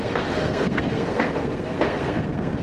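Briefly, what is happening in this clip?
Passenger carriage of a steam-hauled heritage train running along the track, heard from the carriage window.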